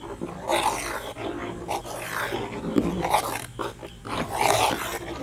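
Steel ladle stirring a thick milk-and-chocolate kulfi mixture in a metal pan: irregular sloshing and scraping against the pan.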